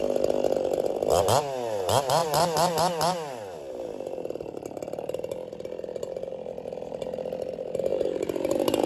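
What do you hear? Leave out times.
Briscoe-built Echo CS-4910 two-stroke chainsaw running at idle.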